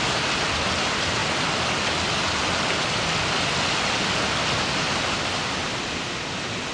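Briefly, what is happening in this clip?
Steady rushing of a small, wide waterfall: spring water pouring out through gaps in mossy rock and splashing down.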